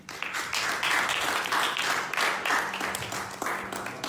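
A small congregation applauding by hand. The clapping swells about a second in and thins out toward the end.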